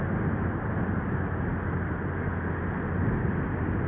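Steady rushing noise of wind on the microphone, with a low steady hum underneath.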